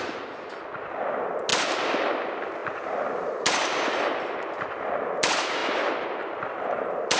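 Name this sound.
rifle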